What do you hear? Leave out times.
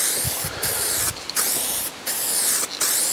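Paint spraying in short passes.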